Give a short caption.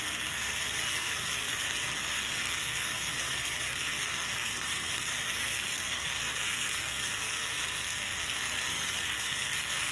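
Flux-core wire-feed arc welding on rusty, uncleaned steel with a Titanium Easy Flux 125 welder: the arc crackles and sizzles steadily and unbroken.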